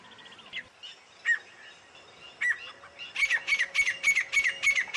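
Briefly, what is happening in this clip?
Grey francolin calling.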